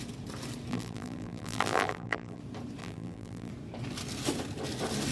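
Handling noise as flexible cleaning tubing and adapters are fitted to a flexible endoscope over plastic sheeting: irregular crinkling and rustling with a few sharper clicks, over a steady low hum.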